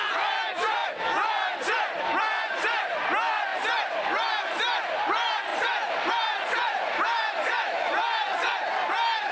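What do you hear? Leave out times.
Concert crowd shouting and chanting together.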